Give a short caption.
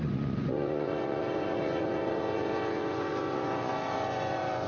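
Union Pacific GE diesel locomotives hauling a loaded coal train approach with a steady engine drone.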